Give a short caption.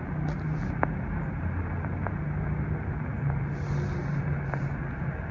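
Tecsun PL-660 shortwave receiver tuned to 27.105 MHz (CB channel 12) in AM, putting out steady band-limited static hiss through its speaker, with scattered faint clicks and crackles.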